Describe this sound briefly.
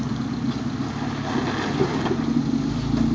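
Suzuki SJ413's 1.3-litre four-cylinder engine running at low revs as the 4x4 crawls down a steep rock descent, its note rising and falling with the throttle.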